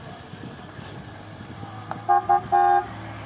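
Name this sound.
car horn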